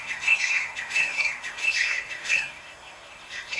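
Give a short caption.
Francolin calling.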